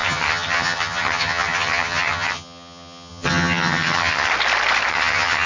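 Congregation clapping, faint and continuous. The sound cuts out completely for about a second near the middle.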